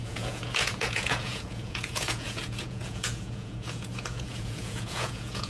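A cardboard record mailer being handled and worked open. A quick run of sharp crackles and scrapes comes about half a second in, then a few more scattered ones.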